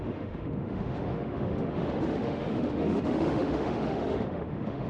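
Wind buffeting the camera microphone: a steady low rumble that swells louder and brighter for a couple of seconds in the middle.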